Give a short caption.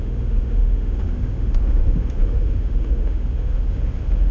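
Jeep engine and drivetrain running steadily as it crawls along an off-road trail, heard from inside the cab as a low rumble.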